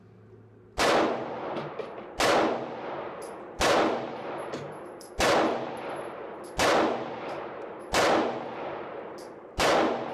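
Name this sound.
pistol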